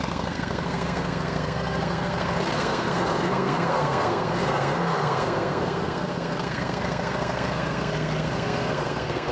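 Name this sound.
motorcycle engine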